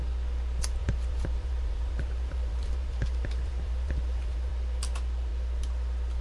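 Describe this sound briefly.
Computer keyboard being typed on: about a dozen separate key clicks at an unhurried, uneven pace, over a steady low hum.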